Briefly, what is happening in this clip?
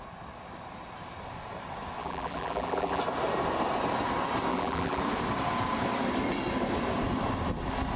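'Red Hen' diesel railcar 405 passing close by.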